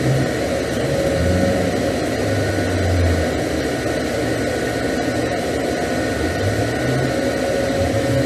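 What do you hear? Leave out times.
Steady machine hum and hiss with a low, wavering drone and a few faint steady high tones.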